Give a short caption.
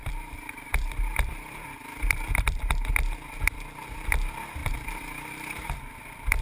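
Honda CRF450X dirt bike's four-stroke single-cylinder engine running under way, its pitch rising and falling with the throttle. Irregular low rumbles and short knocks come from the bike jolting over the rough trail.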